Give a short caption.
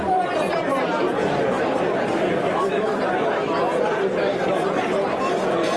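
Steady, indistinct chatter of many people talking at once among the spectators around a pool table, with no single voice standing out.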